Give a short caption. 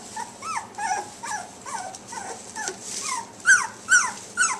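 Young border collie puppies whimpering in short high-pitched cries, some sliding down in pitch. The cries come in scattered bursts.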